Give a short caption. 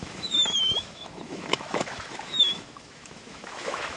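Hunting dog whining.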